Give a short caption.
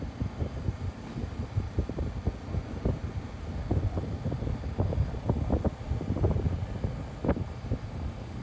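An R46 subway car standing at the platform, its air-conditioning and onboard equipment running steadily.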